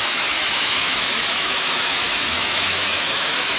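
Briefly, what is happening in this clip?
Natural gas escaping under pressure from a split gas pipe: a steady, unbroken hiss.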